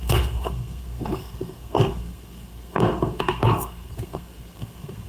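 A kitten playing with a string toy inside a cardboard box: a few irregular knocks and thumps against the cardboard, the two loudest a little past the middle.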